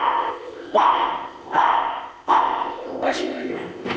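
Small dog, a Yorkshire terrier, barking four times, about one bark every 0.8 seconds, each bark ringing on in a small room.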